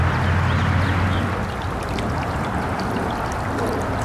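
Shallow creek water running and trickling steadily over mud and leaf litter.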